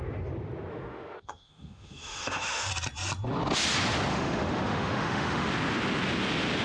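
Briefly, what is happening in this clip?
N-class rocket motor igniting with a sudden blast and a loud roar that falls in pitch as the rocket climbs away from the pad. After a brief drop-out, the roar starts again suddenly, now mixed with rushing wind, and stays steady and loud as the rocket climbs.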